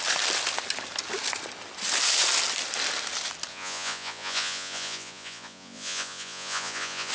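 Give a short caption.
Footsteps crunching through dry fallen leaves, uneven and irregular.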